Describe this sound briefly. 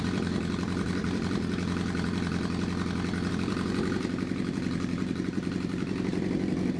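Honda CB750's air-cooled inline-four running on a stand with fiberglass-wrapped baffle inserts in its exhaust: a steady idle.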